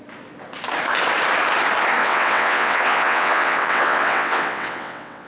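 Audience applauding. It starts about a second in, holds, and dies away near the end.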